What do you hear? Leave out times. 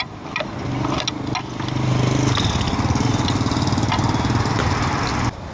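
A motorcycle engine running steadily.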